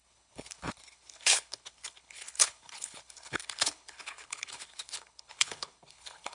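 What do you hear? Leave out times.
Cardboard-and-plastic blister packaging of Pokémon card packs being torn open and crinkled by hand: about half a dozen sharp rips among softer crinkling.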